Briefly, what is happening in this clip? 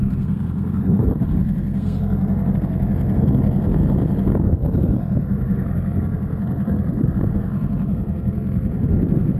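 Twin-turbo C5 Corvette V8 idling through straight pipes with no mufflers or cats, blipped several times.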